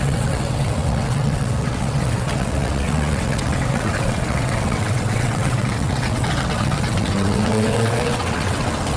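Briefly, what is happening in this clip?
Ferrari Testarossa's flat-12 engine running at low revs as the car creeps away.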